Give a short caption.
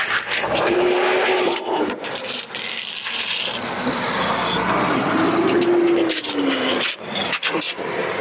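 Handheld applicator tool scraping across Bird Divert transfer film on window glass as the film is pressed down, with scattered clicks and two short squeaks.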